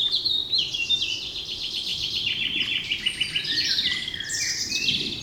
Court-St.-Étienne, Belgique - The forest
Recording of the birds in the forest. About the birds, I listed, with french name and english name :
Rouge-gorge - Common robin
Merle noir - Common blackbird
Pouillot véloce - Common chiffchaff
Pigeon ramier - Common Wood Pigeon
Mésange bleue - Eurasian Blue Tit
Mésange charbonnière - Great Tit
Corneille noire - Carrion Crow
Faisan - Common Pheasant
Pic Epeiche - Great Spotted Woodpecker
Fauvette à tête noire - Eurasian Blackcap
And again very much painful planes.
Court-St.-Étienne, Belgium